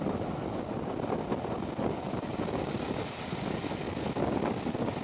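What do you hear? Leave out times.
Steam-hauled passenger train running along the line behind LNER A4 Pacific 60009 Union of South Africa, heard from aboard at an open carriage window: a steady rumble of coach wheels on the rails with rushing air.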